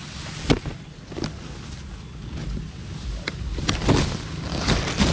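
Scattered rustles and light knocks from hands working cord and a net-trap frame among bamboo leaves, growing busier in the last two seconds, over a steady low rumble.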